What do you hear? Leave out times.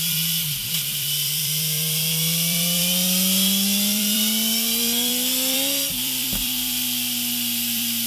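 BMW S1000R inline-four engine breathing through a MIVV Suono slip-on exhaust, revving hard on a dynamometer. Its pitch climbs steadily.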